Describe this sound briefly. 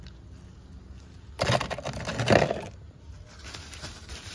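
Ice cubes dropped into a cut plastic drink bottle, each landing with a short clatter against the plastic.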